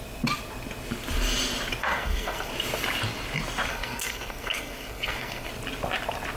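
Two people chewing mouthfuls of cheeseburger, with irregular wet mouth clicks and smacks.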